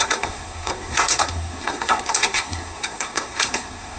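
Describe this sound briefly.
Hand ratchet clicking in short, irregular runs of sharp clicks as a bolt on a small engine is turned with a socket.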